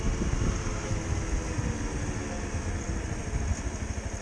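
Motorcycle engine running steadily while riding, heard from on board the bike, a low pulsing rumble with an even engine tone above it.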